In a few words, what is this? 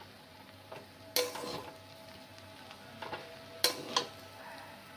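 stir-frying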